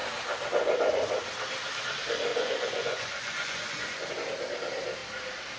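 Model steam locomotive's onboard sound system blowing its steam whistle in three blasts about a second and a half apart, over a steady steam hiss. The locomotive is an MTH Rail King Decapod 2-10-0.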